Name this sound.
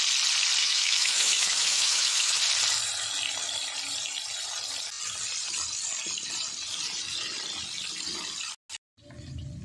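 frying fish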